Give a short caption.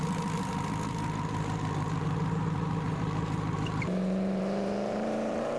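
Drag-racing truck's engine run hard, its pitch climbing and dropping.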